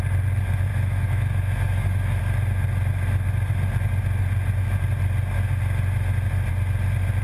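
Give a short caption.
Motorcycle cruising at a steady speed: a constant low engine drone under even wind and road noise, with no change in pitch or loudness.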